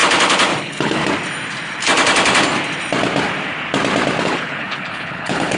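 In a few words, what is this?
machine gun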